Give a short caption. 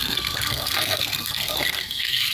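Egg batter sizzling as it fries in the oiled cups of a hot cilor pan, around diced starch dough and macaroni.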